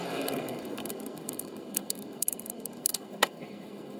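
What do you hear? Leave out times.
Irregular sharp metal clicks and clinks of a 14 mm combination wrench fitting onto and turning the fuel return line fitting on a Land Rover Td5 fuel pressure regulator.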